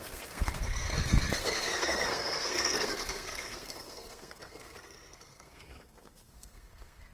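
Tamiya Sand Rover RC buggy's brushed electric motor and gears whining as it drives past, the pitch wavering with the throttle. A few low thumps come about a second in, and the whine fades as the buggy drives off.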